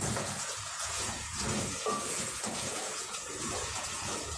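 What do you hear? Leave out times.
Chicken pieces being stirred with a wooden spoon through a thick honey, soy and ketchup sauce that is sizzling steadily in an aluminium pot on the stove.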